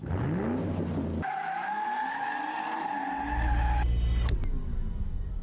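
Car engine revving up with a rising pitch, then tyres squealing in a long steady screech over a deep engine rumble. A sharp crack and a falling sweep follow, and the sound fades out.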